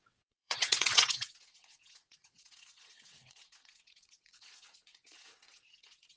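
Foil wrapper of a trading-card pack crinkling and being torn open by hand. There is a louder crinkling burst about a second in, then faint scattered crinkles as the wrapper is pulled apart.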